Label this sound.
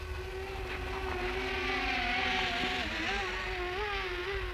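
drone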